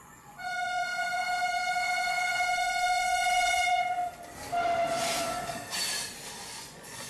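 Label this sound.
train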